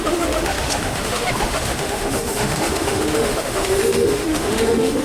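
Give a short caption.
A flock of fancy pigeons cooing, many birds at once, their calls overlapping and unbroken.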